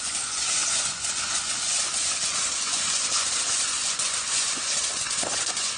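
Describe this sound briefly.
Fox Fireworks 'Voltage' fountain spraying with a steady loud hiss, with a few sharp pops.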